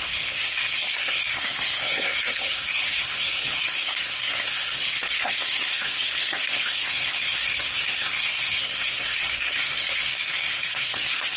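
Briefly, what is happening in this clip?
Milkfish pieces frying in oil in a steel wok: a steady sizzle full of fine crackling, with a few sharper pops of spattering oil.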